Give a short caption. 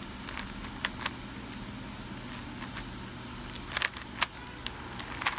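GAN 356 X magnetic speedcube being turned fast in a solve: scattered plastic clicks and clacks of the layers snapping round.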